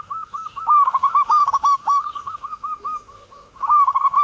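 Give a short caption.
Zebra dove (local perkutut) cooing.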